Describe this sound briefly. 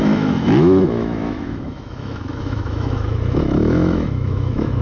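2019 Yamaha YZ450FX's four-stroke single-cylinder engine being ridden hard around a motocross track: the revs climb and fall again and again as the throttle is opened and shut, with a few short lulls where the throttle is chopped.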